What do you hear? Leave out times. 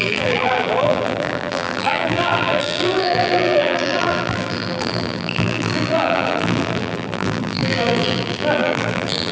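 Basketball game sounds echoing in a gymnasium: a ball bouncing on the hardwood floor in repeated sharp knocks, short high sneaker squeaks, and indistinct shouts from players.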